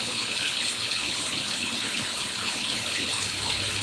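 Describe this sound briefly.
Steady hissing background noise.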